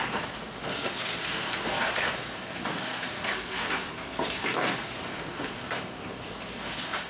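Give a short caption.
Sheets of paper rustling and shuffling in irregular short bursts as they are picked up and turned over on a table.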